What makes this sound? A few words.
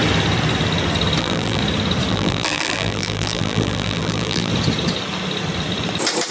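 lathe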